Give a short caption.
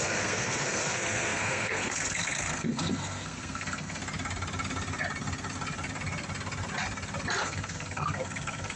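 Diesel engines of a Powertrac Euro 50 tractor and a JCB backhoe loader working hard in deep mud.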